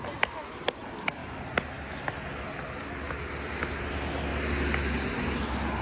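Footsteps on pavement, sharp and even at about two steps a second, fading over the first four seconds. A low rumble then swells near the end.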